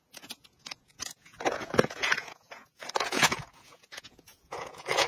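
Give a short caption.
Hands packing dry hamster snacks: plastic bags crinkling, plastic boxes and lids being handled with light clicks, and a spoon scooping dry pellets out of a clear plastic canister.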